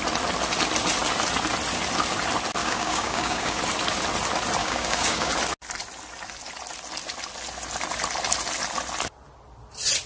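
Thick red chili braising sauce of kodari jorim (braised semi-dried pollock) bubbling and crackling as it simmers in the pan. It drops quieter about five and a half seconds in, and a brief swish comes near the end.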